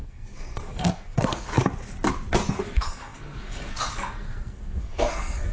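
Puffy slime made of glue and shaving cream being squeezed and kneaded by hand in plastic bowls: a run of irregular wet squelches and sticky clicks.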